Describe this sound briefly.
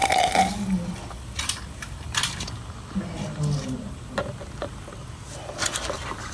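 Isopropanol dripped into liquid bromine in a glass beaker, the mixture bubbling up in an exothermic reaction and giving off sharp pops and ticks.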